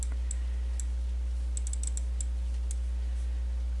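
Light computer mouse clicks, a few single ones early and a quick cluster in the middle, over a steady low electrical hum.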